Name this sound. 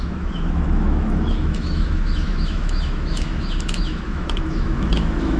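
bird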